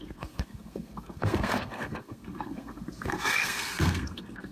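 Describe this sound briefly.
Kitchen counter sounds of a ceramic mug and small plastic coffee-creamer cups being handled.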